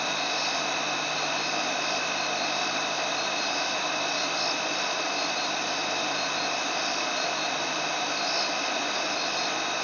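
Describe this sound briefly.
Safari vehicle's engine idling steadily under a constant hiss.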